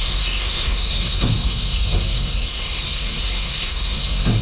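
Stretch limousine engulfed in flames, burning with a steady loud hiss and rush of fire. Two dull thuds come through it, about three seconds apart.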